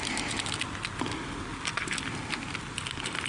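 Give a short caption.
Irregular light clicks and rustling, as of hands handling things close to the microphone.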